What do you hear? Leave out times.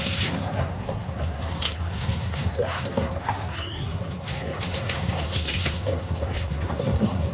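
Water splashing and dripping onto a dog being bathed by hand, poured over it from a plastic bottle in irregular splashes, over a steady low hum.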